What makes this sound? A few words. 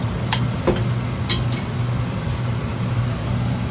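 frying egg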